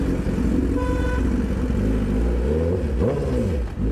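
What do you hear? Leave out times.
Honda CBR1000RR Fireblade's inline-four engine running at low road speed in traffic, heard from the rider's seat.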